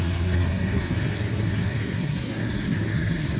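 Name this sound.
freight train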